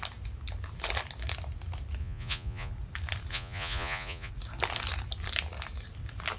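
Small plastic zip bags of screws, nuts and rod ends crinkling as they are picked up and turned over, in short irregular crackles, faint.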